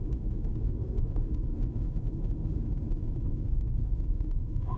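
Steady low rumble of a car driving on a snowy road, heard from inside the cabin through a dashcam. Near the end a rapidly repeating pitched sound starts, about three times a second.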